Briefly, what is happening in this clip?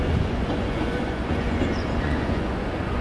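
Class 37 diesel locomotive with its English Electric engine running steadily as it approaches slowly round a curve.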